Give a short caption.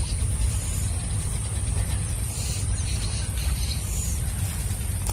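Low, fluctuating rumble of wind on the microphone, with faint, scattered splashes from red tilapia crowding at the pond surface.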